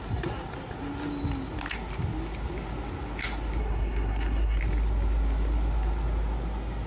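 Handling noise: a few sharp clicks and taps over a low rumble that swells in the middle and fades near the end.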